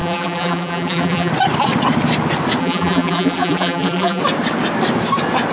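A dog whining in a series of short, high whimpers, the sharpest ones about one and a half seconds in and again past the three-second mark.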